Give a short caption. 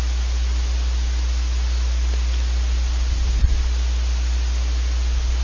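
Steady low hum with a faint hiss, unchanging throughout, broken by a few faint, soft low thumps.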